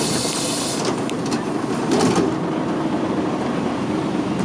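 Inside a route bus standing with its engine idling, a steady hum. A hiss fills the first second, and a few clicks and a knock come about two seconds in.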